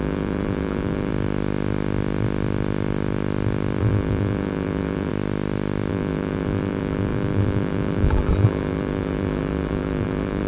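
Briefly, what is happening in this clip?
Steady electrical hum from the nest-box camera under a rapid, high-pitched chittering of blue tit nestlings begging. Three dull knocks, the loudest sounds, come from birds moving in the wooden box, the last as an adult arrives with food.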